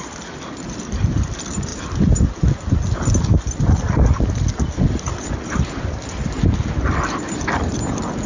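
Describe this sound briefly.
Three dogs play-wrestling in deep snow: irregular scuffling and thuds of paws and bodies in the snow, with gusts of wind buffeting the microphone.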